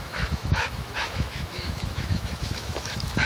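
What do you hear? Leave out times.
Two dogs, a Samoyed and a husky, play-wrestling: irregular scuffling in wood chips mixed with short dog vocal noises.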